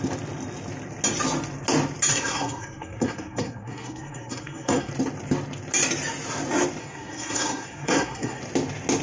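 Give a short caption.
Metal spatula mashing softened tomatoes in a metal kadhai: irregular scraping and clinking of metal on metal, with a few sharper knocks against the pan.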